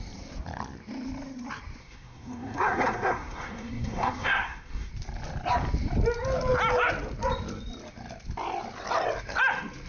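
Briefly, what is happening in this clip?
A group of dogs barking and giving other short calls in irregular bursts as they play and scuffle together.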